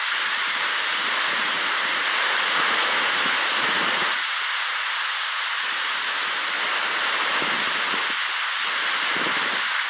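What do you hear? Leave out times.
Ocean surf washing onto the shore.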